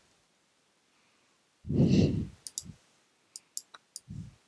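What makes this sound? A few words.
breathing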